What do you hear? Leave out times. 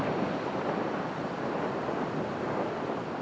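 Heavy ocean surf breaking and washing up a sandy beach in a steady rush that swells and eases gently, with wind on the microphone.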